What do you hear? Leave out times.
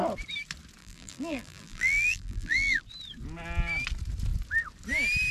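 Sheep and goats in a moving flock bleating several times, one call after another.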